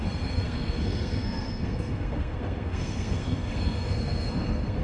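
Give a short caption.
Virgin Trains Class 390 Pendolino electric train moving slowly past the platform: a steady low rumble that grows louder.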